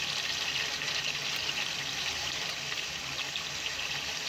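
Ground masala frying in hot oil in a kadhai: a steady sizzle with small crackles. The masala is fully roasted, with the oil separated and bubbling on top.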